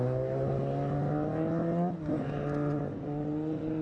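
Honda RVF750 V4 racing motorcycle accelerating hard, its engine pitch climbing, dropping sharply at an upshift about two seconds in, then climbing again in the next gear.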